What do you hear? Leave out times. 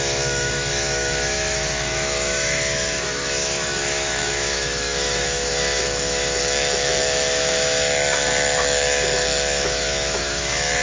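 Andis 5-speed electric dog grooming clippers running with a steady hum.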